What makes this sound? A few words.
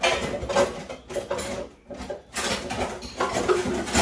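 kitchenware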